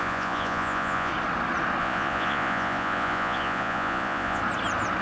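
Small birds chirping short, falling notes every second or so over a steady hum and hiss of outdoor background noise.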